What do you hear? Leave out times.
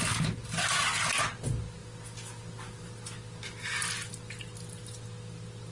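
A few knocks and clatters.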